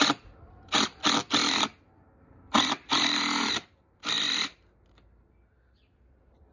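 Cordless impact driver driving a long screw down through a piloted wooden railway sleeper into the deck below, run in a series of short trigger bursts of rapid hammering, the later ones longer, until the screw is home about four seconds in.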